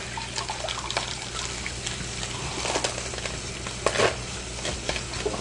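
Hands sorting wet turnip greens in a sink of soaking water: leaves rustling and water splashing lightly, with scattered small clicks and splashes, a couple of them louder about two and a half and three and a half seconds in.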